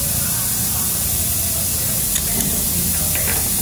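Steady hiss of compressed air leaking from the truck's air system, with two light metal clicks a little past halfway as steel alignment shims are handled at the torque rod end.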